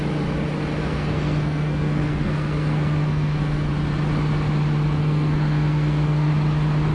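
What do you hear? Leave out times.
John Deere 8530 tractor's diesel engine running at a steady speed, a constant droning hum with the grain cart's unloading auger working.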